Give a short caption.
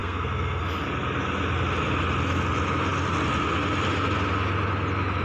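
Diesel engine of a GE GEA-class diesel-electric locomotive, number 4560, running with a steady low drone as it hauls a freight train slowly in, growing slightly louder as it nears.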